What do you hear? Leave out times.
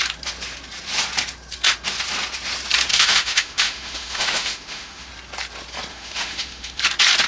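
Intermittent rustling and crinkling of paper and foil as raw bacon slices are peeled off their paper wrapping and laid on a foil-lined sheet pan.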